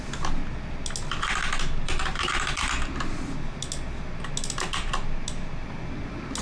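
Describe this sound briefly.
Typing on a computer keyboard: several quick runs of key clicks separated by short pauses.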